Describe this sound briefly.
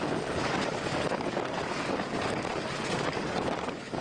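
English Electric Class 40 diesel locomotive D306 working hard on an incline, heard from an open window of a coach behind it.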